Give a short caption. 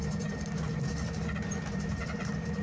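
Scania K360IB coach's diesel engine and drivetrain running while cruising, heard from inside the cabin: a steady low drone with a faint whine that drifts down and back up in pitch.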